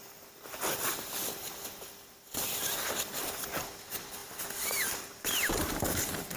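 Tent fabric rustling and small knocks and clicks from tent poles as a dome tent is being pitched, with two short high sliding whistles about two-thirds of the way through.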